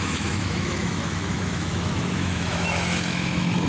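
Small vehicle engine running steadily over outdoor road noise, with a low hum holding from about a second in.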